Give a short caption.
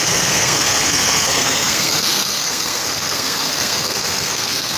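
Heavy rain pouring steadily onto a wet, puddled yard of packed dirt and concrete, with a few brief surges where it comes down harder.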